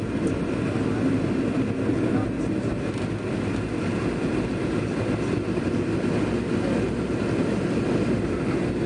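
Steady low rumble inside a jet airliner's cabin while it taxis: the engines running at taxi power along with the noise of the aircraft rolling on the ground.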